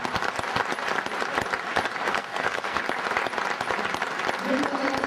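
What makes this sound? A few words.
audience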